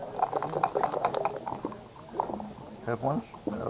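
Backgammon dice rattled in a dice cup and rolled onto the board, a quick run of clicks and clatter in the first half, with voices talking in the background.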